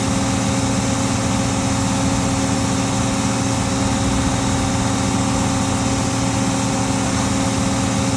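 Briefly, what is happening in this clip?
Case 1570 tractor's six-cylinder diesel engine running at a steady speed under load while pulling a five-bottom plow, an even, unchanging drone.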